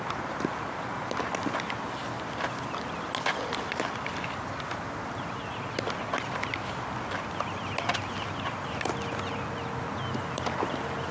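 Baseballs popping into leather gloves, the catcher's mitt among them: sharp single smacks every second or two over a low outdoor background, the loudest about three seconds in.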